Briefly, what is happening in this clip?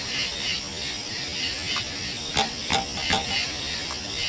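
A chorus of night insects: a steady, high, rhythmic pulsing trill.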